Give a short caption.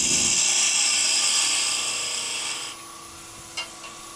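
Turning gouge cutting a spinning wooden finial on a lathe.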